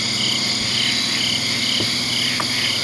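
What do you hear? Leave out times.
Night chorus of calling insects.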